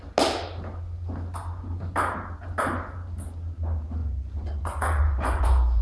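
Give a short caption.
Table tennis ball clicking off the table and the players' rubber bats. A few separate bounces come first.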